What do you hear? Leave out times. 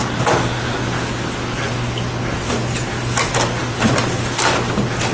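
Scattered light taps and crinkles as cats bat at foil balloons and their ribbons, over a steady low hum.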